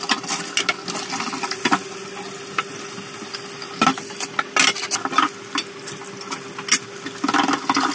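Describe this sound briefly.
Kitchen tap running into a stainless-steel sink during hand dishwashing, with frequent clinks and knocks of plates and bowls against the sink and a steady hum under the water.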